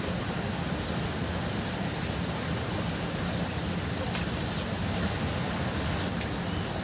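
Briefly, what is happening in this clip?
Insects trilling in dense vegetation: a steady high-pitched drone with a faster pulsing chirp train just below it that comes and goes.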